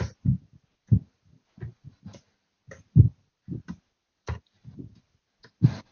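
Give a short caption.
Slow, uneven typing on a computer keyboard.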